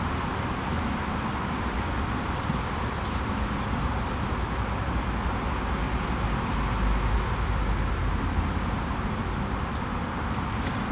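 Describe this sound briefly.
Steady rushing noise of a fast-flowing, storm-swollen brook mixed with road traffic.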